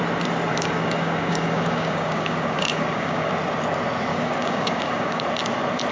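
LEGO pieces being handled and pressed together: scattered small plastic clicks and taps, with a cluster of them in the second half, over a steady background hiss.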